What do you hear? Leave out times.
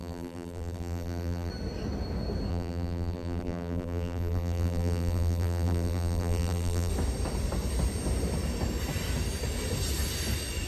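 Loaded freight train rolling past, a steady low rumble of its cars with wheel flanges squealing in several high, held tones.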